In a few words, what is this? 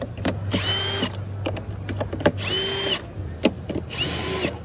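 cordless drill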